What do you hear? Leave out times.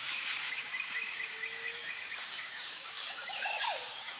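Nature soundscape of assorted birds chirping and whistling over a steady, high, pulsing insect trill.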